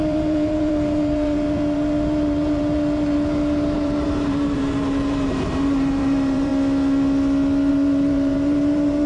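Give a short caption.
Kawasaki ZX-25R's 250 cc inline-four running at high revs through an SC-Project exhaust, a steady high-pitched note over wind rush.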